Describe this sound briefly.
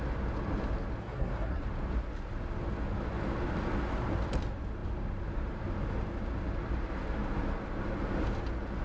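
Car driving at highway speed, a steady low rumble of road and engine noise.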